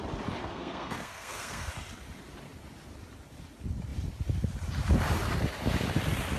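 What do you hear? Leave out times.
Wind buffeting the microphone of a camera carried by a skier going downhill, with the hiss of skis sliding and scraping over packed snow.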